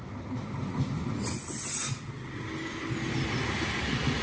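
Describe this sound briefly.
A CAF Urbos 3 tram passing on ballasted track.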